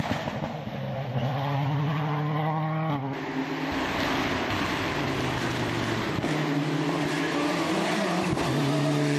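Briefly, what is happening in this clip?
Rally car engines at full throttle, revving up through the gears, the pitch climbing and dropping back at each shift. The sound breaks off suddenly several times as the footage cuts from one car to the next.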